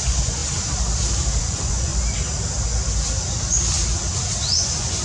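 Forest ambience: a steady low rumble under a high, even insect hiss, with two short high bird chirps near the end, the second rising in pitch.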